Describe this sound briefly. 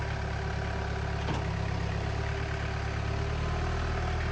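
John Deere 4044R compact tractor's four-cylinder diesel engine running steadily at low revs as its front loader lifts a box blade on a chain, with a couple of light clanks.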